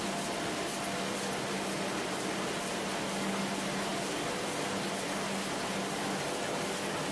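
Heidelberg Speedmaster CD 74 four-colour sheetfed offset press running: a loud, steady mechanical din with a constant low hum.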